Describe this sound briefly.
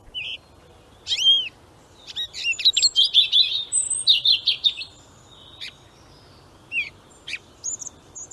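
Birds chirping and calling in scattered high-pitched bursts with short quiet gaps between.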